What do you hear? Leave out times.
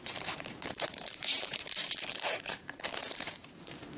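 Foil wrapper of a Pokémon trading card booster pack being torn open and crinkled by hand.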